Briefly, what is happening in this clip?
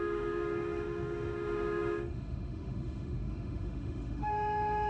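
Union Pacific diesel locomotive's multi-note air horn sounding a chord in a string of short toots and long blasts: three quick toots early, a few short ones.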